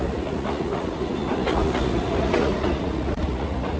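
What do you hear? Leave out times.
New York City Subway train running into an underground station: a heavy rumble with wheels clacking over rail joints.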